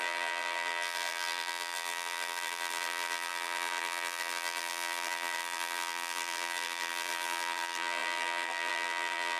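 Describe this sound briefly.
Surface planer running at full speed, its four-knife cutter block turning at 4,200 rpm with a steady whine, while a rough-sawn board is pushed over the cutters and planed flat. The hiss of the cut changes several times as the board is fed through in passes.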